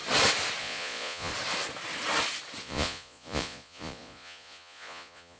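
Sand poured out of a woven plastic sack onto a stony dirt floor, a rush lasting about two seconds, followed by three sharp thumps as the sack is shaken out.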